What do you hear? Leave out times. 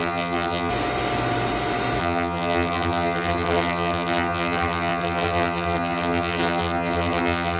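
A 7 CFM refrigeration vacuum pump running steadily, a constant drone with a held mid-pitched whine, evacuating a refrigerator's sealed system after a nitrogen pressure test; the system is early in its pull-down, at around 2000 to 1860 microns.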